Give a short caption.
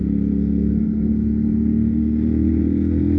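Yamaha Ténéré 700's parallel-twin engine on its stock exhaust, running under way.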